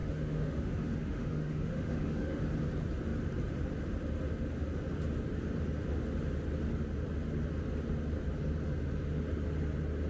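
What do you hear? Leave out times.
Steady cabin noise inside an Airbus A319 airliner in flight: a loud, even rumble of engines and airflow with a low hum running through it.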